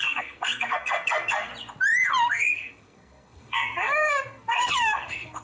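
Indian ringneck parrot calling: a fast run of short chattering notes, then squawks that swoop up and down in pitch, in several bursts with a short pause near the middle.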